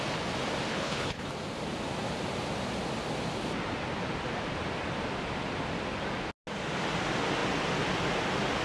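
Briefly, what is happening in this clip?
Steady rush of water from Havasu Creek's waterfalls and cascades, an even hiss with no distinct tones.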